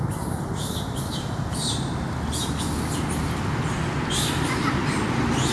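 Short high-pitched chirping calls repeating several times a second over a steady low rumble, thickest near the end.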